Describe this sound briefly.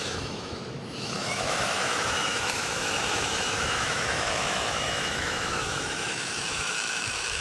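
EGO battery-powered multi-tool with the hedge trimmer attachment running, its reciprocating blades cutting into a conifer hedge.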